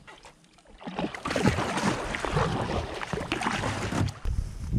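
Reed and grass stalks scraping and rustling along a kayak's hull and deck as the bow pushes into a reed bank, a dense crackle starting about a second in. Near the end it cuts abruptly to a low rumble.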